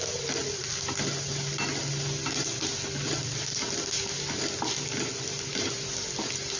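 Sliced onions sizzling in hot oil in a nonstick pan, just starting to brown, while a wooden spatula stirs them with frequent light scrapes and taps against the pan.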